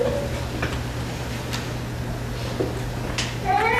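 A quiet pause in a lecture hall: faint room tone with a steady low hum and a few faint clicks. Shortly before the end comes a brief high-pitched wavering sound, a squeal or cry of unknown source.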